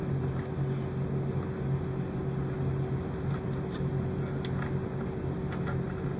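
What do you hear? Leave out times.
Steady low hum of a room's background noise, with a few faint light clicks and rustles from small wires being handled and pressed into place.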